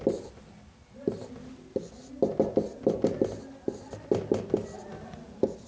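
Dry-erase marker writing on a whiteboard: short strokes of the tip on the board, coming in quick clusters with brief pauses between them.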